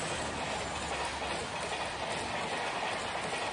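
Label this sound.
train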